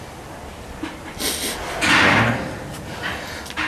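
A brown bear at a metal water trough in its cage making a few short scraping, rushing noises, the loudest about two seconds in.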